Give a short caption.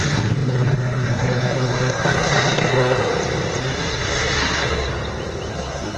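A line of motorcycles riding past one after another.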